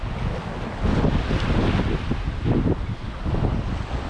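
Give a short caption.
Wind rumbling steadily on the microphone, with small waves washing up onto a sandy shore in irregular swells.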